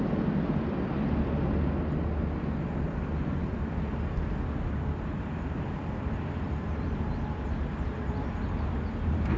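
Steady low outdoor rumble with no clear pitch, with a few short sharp clicks near the end.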